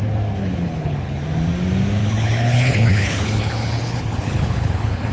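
Road traffic: a vehicle engine drops and then climbs in pitch as it accelerates, and a vehicle passes close about three seconds in, with more traffic hiss near the end.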